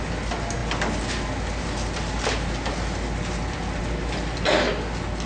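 Bible pages rustling as they are turned to find a passage, a scatter of soft short rustles with one louder rustle about four seconds in, over a steady low hum.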